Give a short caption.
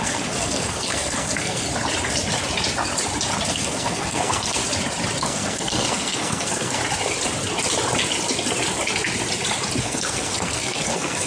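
Heavy monsoon downpour: a steady hiss of rain splashing onto a flooded concrete patio and a swimming pool, dotted with many small sharp splashes, with water pouring in streams off the edge of the patio roof.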